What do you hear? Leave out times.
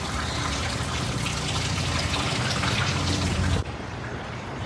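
Outdoor background noise, a steady low rumble.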